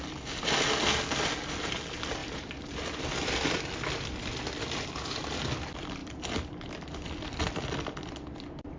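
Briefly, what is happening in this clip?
Plastic wrapper of a chocolate Easter egg crinkling as it is handled and pulled open.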